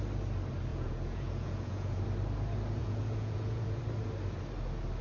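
Volvo B9TL double-decker bus's six-cylinder diesel and drivetrain running while the bus is under way, heard from inside the passenger cabin: a steady low hum over road noise, easing slightly near the end.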